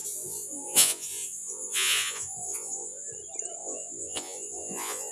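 Birds calling over a steady high-pitched hiss, broken by a few sharp clicks and a short rustle about two seconds in.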